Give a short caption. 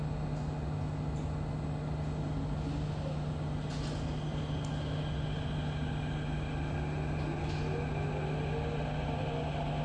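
Inside an SMRT CT251 metro train car: a steady low hum over a wash of running and air-handling noise.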